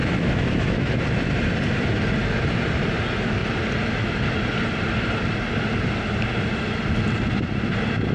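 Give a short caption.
Container freight train hauled by an electric locomotive running past, a steady rumble of wagons on the rails.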